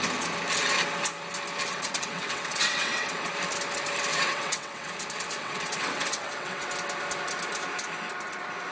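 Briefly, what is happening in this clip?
Metal-turning lathe boring out the centre hole of a large spinning metal disc with a boring bar: a steady machine whine under a dense, irregular crackle of clicks from the cut.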